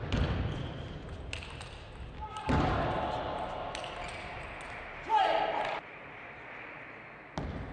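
Table tennis ball clicking off rackets and the table, with spectators' voices swelling over the rally and a loud shout about five seconds in.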